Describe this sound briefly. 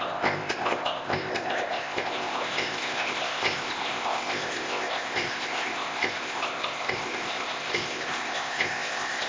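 Automatic paste filling and sealing sachet packing machine running: fast, even mechanical clicking and clatter from its moving parts.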